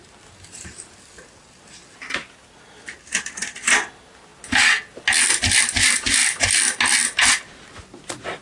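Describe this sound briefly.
Metal clicks and clinks from hand work on a bicycle rear hub and cassette.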